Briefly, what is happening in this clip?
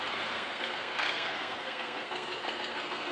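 MTZ-82 tractor's four-cylinder diesel engine running steadily while it works the front loader, with a few sharp knocks from the loader along the way.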